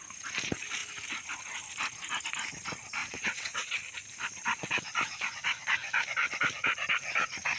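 German Shepherd and Labrador panting hard from exertion after rough play, a quick rhythmic panting that grows louder in the second half, with scuffling on dry grass.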